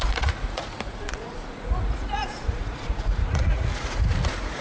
In this recording the skaters or doing some tricks on a small obstacle not using the big pool. Recorded with the X Y (stereo) of the H4 without wind protection.
België - Belgique - Belgien, European Union, 29 March, 16:31